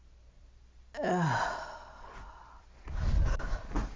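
A woman's exasperated sigh, its pitch falling, about a second in, after a flubbed line. Near the end comes a brief, louder low rumble on the microphone.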